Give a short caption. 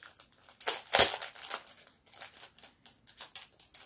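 Crinkling and rustling of packaging and paper being handled, in short irregular bursts.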